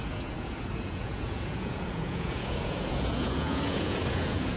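Street traffic: engines and tyres rumbling, with one vehicle passing close and loudest about three to four seconds in.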